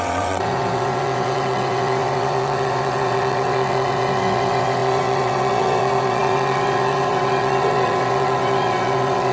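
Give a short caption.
Hydraulic press running with a steady hum from its motor and pump as the ram presses down.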